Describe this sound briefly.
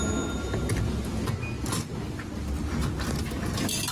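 Bath-ticket vending machine in use: a few sharp clicks and metallic clinks.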